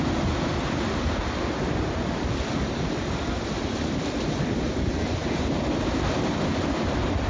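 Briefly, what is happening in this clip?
Ocean surf breaking and washing up the beach, with wind rumbling on the microphone.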